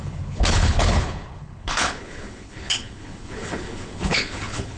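A door closing with a heavy thud, then several separate sharp clicks and knocks of cupboards and things being handled in a small kitchen, over a low room hum.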